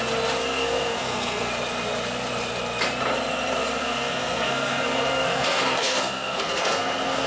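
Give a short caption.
Hitachi EX120 hydraulic excavator's diesel engine running steadily under load with a high whine, broken by several clusters of knocks and clanks as the bucket digs and dumps mud.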